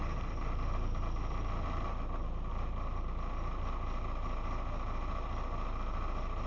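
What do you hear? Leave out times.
Mercedes-Benz O 405 N city bus's rear-mounted engine running at a standstill, loud and steady, with a high whine over the engine note.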